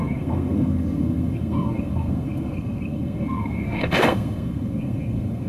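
Small birds chirping faintly over steady low background noise, with one short, sharp burst of breath from a person about four seconds in.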